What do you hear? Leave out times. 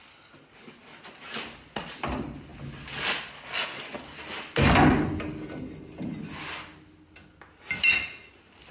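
Irregular metal clanks and knocks from hand work on a Chevy C10's front suspension and brake hub, during removal of the front coil spring.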